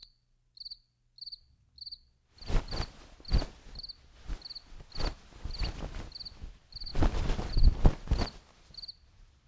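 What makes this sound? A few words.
cricket, bedding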